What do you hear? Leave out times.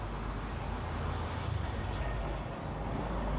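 Road traffic.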